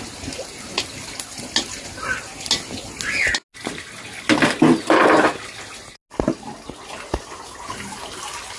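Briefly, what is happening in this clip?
Water dripping and splashing.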